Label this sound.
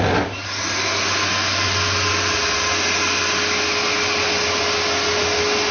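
router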